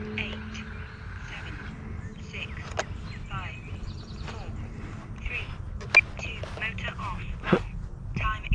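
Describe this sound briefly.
Outdoor ambience of birds chirping in short calls, over a ragged low rumble of handling noise from the camera being carried.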